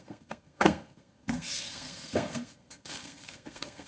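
A sharp knock about a second in, then rustling and crinkling of bubble wrap and cardboard as a hand digs into a packed shipping box, with a smaller knock partway through.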